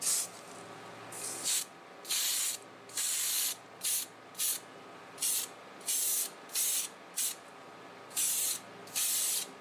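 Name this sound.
spray paint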